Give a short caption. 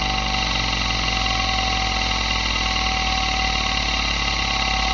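A Toshiba MK2024FC 2.5-inch glass-platter hard drive spins with a steady whine from a spindle whose bearings are worn.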